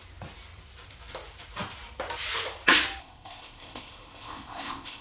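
Steel putty knife spreading a thick coat of wet drywall plaster across a ceiling: a series of scraping strokes, the loudest about two and a half seconds in.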